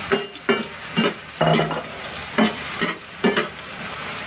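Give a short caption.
Sliced hotdog frying in oil in a frying pan, sizzling, with a utensil scraping and knocking against the pan many times.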